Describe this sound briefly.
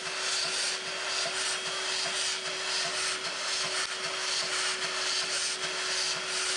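Steam locomotive (ČSD class 498.1 'Albatros') standing under steam with a steady whining hum.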